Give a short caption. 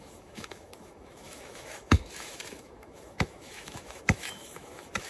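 Axe chopping at wood on the ground.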